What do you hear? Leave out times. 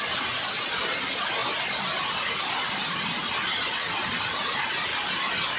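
Steady rush of water pouring down a concrete dam spillway into the river, an even noise that does not change.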